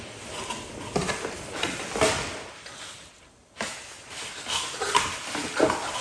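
Paper and cardboard packaging being handled during unboxing: a leaflet and box inserts rustling and sliding, with light taps and knocks in irregular bursts. A brief lull comes a little past the middle, ending in a sharp knock.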